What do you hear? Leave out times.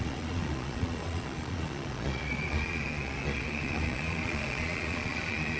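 Trenitalia Vivalto double-deck train, hauled by an E464 electric locomotive, rolling slowly past along the platform with a steady low rumble.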